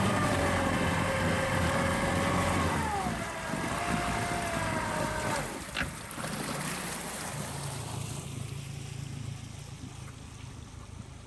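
Flats boat's outboard motor running under throttle, its whine dropping in pitch about three seconds in as it is throttled back, then cutting back to a low idle past the middle. A single sharp knock comes about halfway through.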